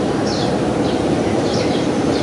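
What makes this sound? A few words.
bird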